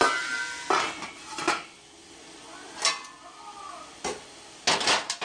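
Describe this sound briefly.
Veal shanks and vegetables sizzling in a stainless steel sauté pan.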